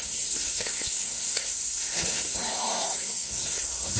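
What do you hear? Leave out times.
A steady high-pitched hiss from outdoor ambience throughout.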